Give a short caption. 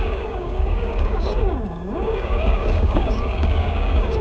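Electric motor and gear whine of an RC scale crawler truck driving over dirt.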